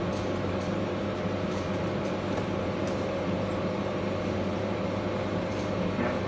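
Steady machinery hum aboard an LPG tanker under way: a constant drone with several unchanging tones, with a few faint clicks over it.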